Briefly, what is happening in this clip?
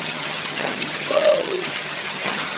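Marble-sized hail pelting down on the deck and yard: a steady dense hiss peppered with sharp ticks of hailstones striking.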